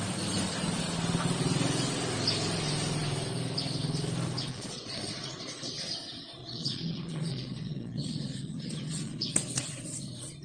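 Outdoor ambience: birds chirping over a low steady hum, with a couple of short knocks about nine and a half seconds in.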